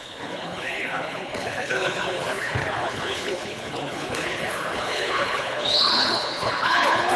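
Basketball being bounced on a hardwood gym floor by a player at the free-throw line before the shot, over steady crowd chatter.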